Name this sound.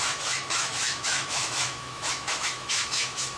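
paintbrush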